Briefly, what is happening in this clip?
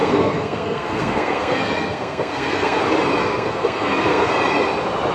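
WAP-7 electric locomotive's horn.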